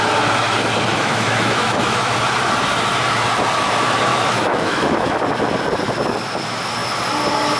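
A passenger train running along the track, heard from an open window: a steady rush of wheel and wind noise, dipping briefly about six seconds in.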